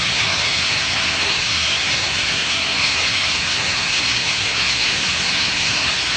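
Small waterfall splashing down a rock face: a steady hiss of falling water.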